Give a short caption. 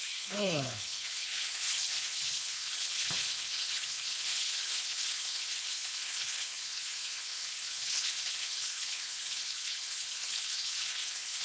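Egg-and-cornstarch-coated walleye fillets sizzling steadily in hot oil in a nonstick frying pan, with a few sharp clicks of metal tongs against the pan as the pieces are turned.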